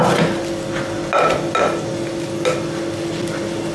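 A plastic dough scraper scraping and knocking against a glass mixing bowl as soft risen yeast dough is turned out onto a silicone mat: a few sharp clicks and knocks over a faint steady hum.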